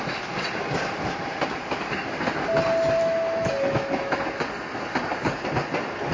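A Class 323 electric multiple unit running past, its wheels clicking over the rail joints. About three seconds in, a train horn sounds two held notes, the second lower than the first.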